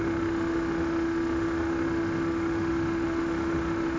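Steady hiss with a constant low-pitched hum underneath, with no change through the whole stretch.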